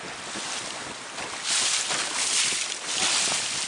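A small boat under way on a canal: a rushing wash of water against the hull and wind on the microphone, swelling twice into louder surges as the water gets rough.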